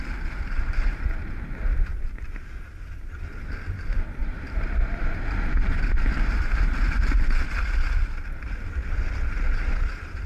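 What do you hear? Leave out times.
Skis sliding and scraping over packed snow with a steady hiss that rises and falls through the turns, while wind buffets the camera's microphone with a low, gusty rumble.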